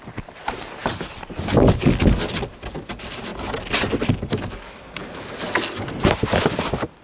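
Handling noise at a lectern microphone: papers rustling, with irregular knocks and bumps, the loudest a thump about one and a half seconds in.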